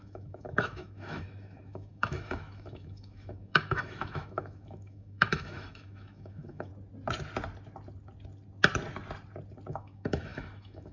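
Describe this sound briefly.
Salad being mixed in a large bowl with a pair of salad servers.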